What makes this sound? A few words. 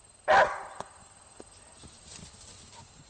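dog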